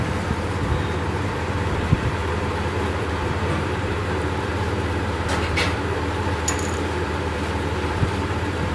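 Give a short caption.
A steady low mechanical hum, with a few light clicks and taps of small plastic parts being handled.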